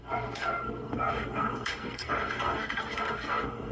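A dog whimpering and yipping faintly, with a few sharp clinks of a spoon against a glass bowl, one louder about two seconds in.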